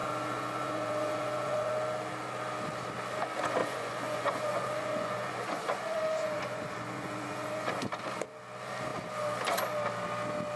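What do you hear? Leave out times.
Liebherr 906 crawler excavator working: the diesel engine runs steadily under load, and the hydraulic whine wavers in pitch as the boom, arm and bucket move. Scattered knocks and clatters come from the bucket and dropped earth.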